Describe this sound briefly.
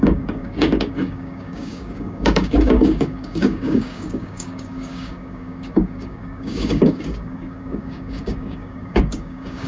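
A perforated pegboard being handled against 3D-printed plastic wall mounts while its pins are pushed in.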